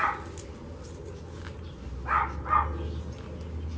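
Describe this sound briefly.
A dog barking.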